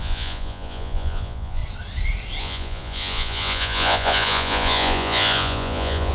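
Brushless electric motor and drivetrain of an RC monster truck (HPI Vorza with a Leopard 4082 1600kv motor) whining, with a rising pitch as it speeds up about two seconds in, and tyre and drivetrain noise on asphalt that grows louder from about four seconds on as the truck comes near.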